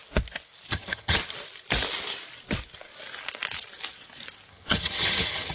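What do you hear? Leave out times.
Irregular series of sharp strikes.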